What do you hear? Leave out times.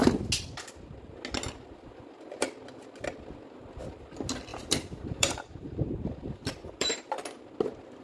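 Metal parts of a stripped-down Makita rotary hammer clicking and clinking as gloved hands handle its barrel housing, with stretches of rubbing handling noise.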